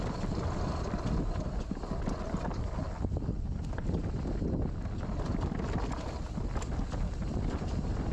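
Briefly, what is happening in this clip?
Mountain bike riding down a rough bike-park trail: tyres on dirt and stones and the bike rattling with a dense run of small knocks, with wind on the microphone.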